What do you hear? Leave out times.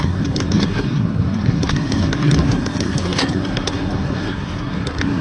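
Inside a moving car's cabin: a steady low rumble of engine and road noise while driving, with scattered small clicks and rattles.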